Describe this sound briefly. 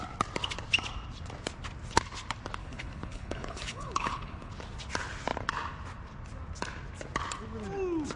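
Pickleball rally: sharp pops of paddles striking a hollow plastic ball, ball bounces on the hard court and shoes scuffing, in an irregular series of single clicks.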